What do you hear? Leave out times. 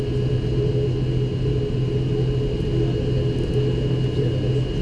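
ATR 72-500's Pratt & Whitney PW127 turboprop engines and six-blade propellers running during taxi, heard inside the cabin: a loud, steady propeller drone with a thin high whine above it.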